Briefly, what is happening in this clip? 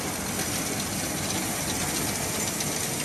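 Preet 987 combine harvester running steadily at close range while it cuts standing paddy: a loud, even mechanical noise of engine and harvesting machinery with no letup.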